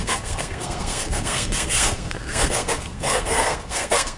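Flat paintbrush scrubbing acrylic paint onto a stretched canvas: a series of short brushing strokes, about one and a half a second, as the colours are blended together.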